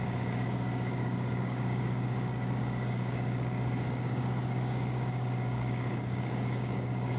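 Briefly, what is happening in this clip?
Small wooden boat's engine running under way.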